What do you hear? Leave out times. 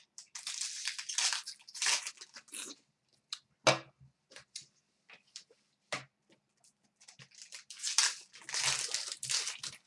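Upper Deck hockey card pack wrappers being torn open and crinkled, with cards handled and shuffled between.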